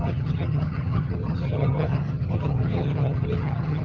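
People's voices over a loud, steady low rumble.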